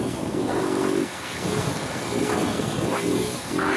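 Small motorcycle engines running at road speed, heard from a moving bike, the engine note shifting up and down in short steps as the throttle is worked.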